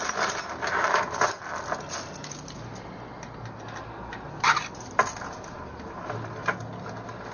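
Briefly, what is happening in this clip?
Hard plastic packaging being handled: scattered clicks and small rattles as a toy submarine is worked free of its plastic display base.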